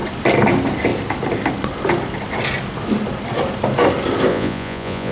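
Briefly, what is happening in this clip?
Small wire-mesh live-catch mouse trap being handled on a wooden table: scattered light metallic clicks, rattles and rubbing from the wire cage and its spring-loaded door.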